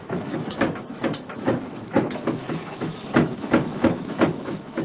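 Repeated sharp knocks and rattles, irregular, about two or three a second, over a low rumble.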